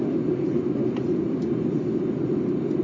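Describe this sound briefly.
Steady cabin noise of an Airbus A320-family jet airliner during its descent to land: an even rumble of engines and rushing air heard from a seat beside the wing.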